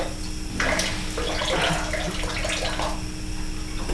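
Kitchen faucet running into a tablespoon and splashing into a stainless steel sink for about two seconds, after a brief spurt at the start.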